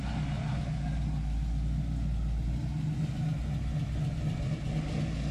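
A car engine idling steadily, a constant low rumble with an even pitch.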